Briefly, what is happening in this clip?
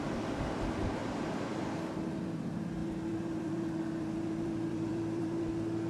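A large engine running steadily with a low rumble and a steady hum.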